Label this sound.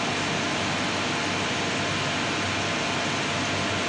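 textile machinery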